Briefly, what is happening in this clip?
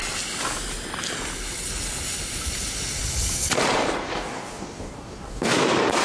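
Pyroland 'Pech und Schwefel' consumer firework going off after its fuse is lit.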